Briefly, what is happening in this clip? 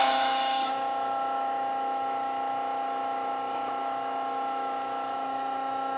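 Electric hydraulic pump of a 1981 Eitel RP25 25-ton straightening press running with a steady hum of several tones.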